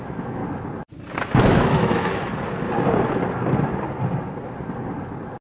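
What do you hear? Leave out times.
Loud, deep rumbling noise like rolling thunder, in two long rolls that each start suddenly and slowly die away.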